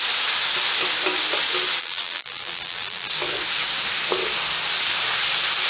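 Chicken and liver pieces sizzling loudly in hot oil in a wok, with a spatula scraping and stirring them against the pan several times. The sizzle breaks off for an instant about two seconds in, then carries on.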